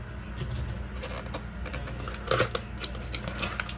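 A small retail mouse box being pried open by hand: rustling and scraping of packaging, with several short sharp snaps and clicks as the sealed box comes apart.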